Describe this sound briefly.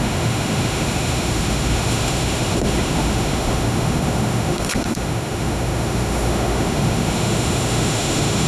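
Outdoor background noise, steady and low, with faint hissy swells that come and go, broken by a few sharp clicks, some in quick pairs.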